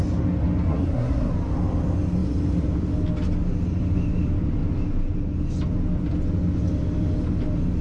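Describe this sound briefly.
Takeuchi TB2150 tracked excavator's diesel engine running steadily under working load, with a few faint knocks through it.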